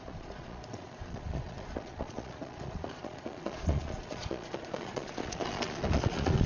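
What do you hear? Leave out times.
Hoofbeats of a trotting harness horse pulling a sulky over a dirt track, a steady run of beats that grows louder as the horse comes closer.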